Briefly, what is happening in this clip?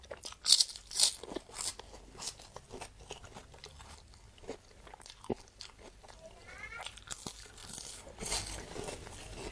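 A person eating: wet chewing and biting with many short crunches.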